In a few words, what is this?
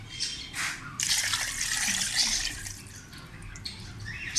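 pouring water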